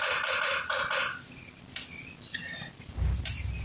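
Premier 1 Solar IntelliShock 120 electric fence energizer, just switched on, ticking faintly once with each pulse, about every second and a half. The clicks follow a brief faint chirping in the first second or so.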